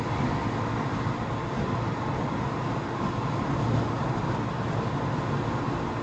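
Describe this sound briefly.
Steady car engine and road noise heard inside the cabin of a car moving in slow traffic, with a low hum underneath.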